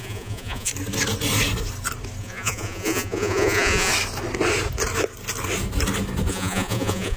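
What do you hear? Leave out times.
Thick, powdery freezer frost being scraped and dug out with a plastic spoon: a dense, continuous crackly crunching with many small sharp clicks.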